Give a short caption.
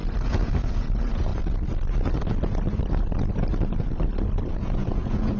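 Race car under way, heard from an onboard camera in the cockpit: a very loud, dense engine and wind noise with a faint steady low engine tone.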